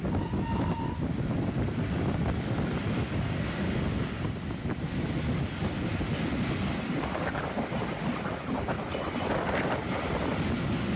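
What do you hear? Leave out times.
Steam-hauled heritage train of wooden carriages running, heard from an open carriage window: a steady rumble of the coaches and wheels on the rails, with wind on the microphone.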